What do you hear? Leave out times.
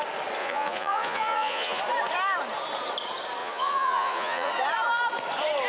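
Indoor basketball game in play: the ball bouncing on a hardwood court, sneakers squeaking in short chirps, and players and spectators calling out, all echoing around a large hall.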